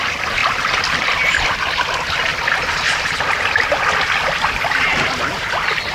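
Steady fizzing water noise from a pond surface, full of many small splashes and ticks.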